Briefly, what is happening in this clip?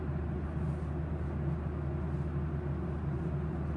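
Steady low drone of a Boeing 737-800 in flight, heard inside the cabin from a window seat beside the engine: its CFM56-7B turbofan engines and the rush of air over the fuselage.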